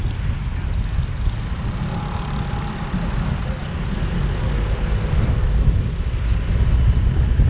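Steady low rumble of a car on the move: road and wind noise, with a faint whine coming and going in the middle.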